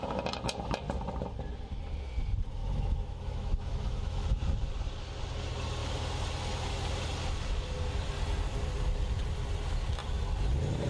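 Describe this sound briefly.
Supercharged 5.0-litre V8 of a Range Rover Sport SVR heard at the exhaust, running and revved several times, its pitch rising and falling.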